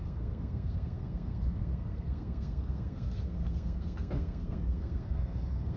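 Eight-car Long Island Rail Road Bombardier M7 electric train approaching, a steady low rumble, with a brief falling tone about four seconds in.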